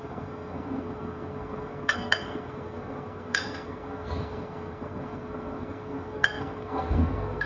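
Slotted steel spatula clinking against the side of a metal cooking pot of simmering dal as it is stirred: a few sharp, separate clinks, two of them in quick succession a little over one and a half seconds in. A steady faint hum runs underneath.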